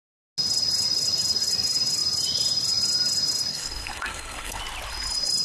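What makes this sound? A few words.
crickets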